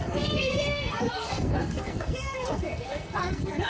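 Several children talking at once: indistinct, overlapping chatter with no clear words.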